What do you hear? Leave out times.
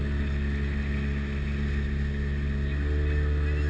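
Sea Ray Sea Rayder jet boat's two-stroke engine running steadily under way.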